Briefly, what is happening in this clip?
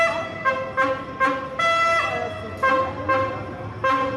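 Diesel locomotive horn sounded in a rapid rhythmic pattern of about a dozen short blasts, a chord of several tones.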